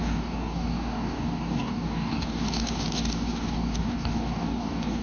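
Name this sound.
trading cards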